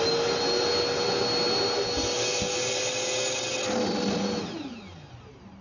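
Shop vacuum running with a steady whine, pulling through a Dust Deputy cyclone hard enough to collapse the plastic bucket beneath it. About four and a half seconds in the motor is switched off and its whine falls in pitch and fades as it spins down.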